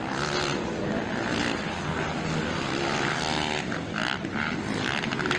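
Several motocross dirt bike engines revving hard as the bikes race around the track, their pitch rising and falling with the throttle.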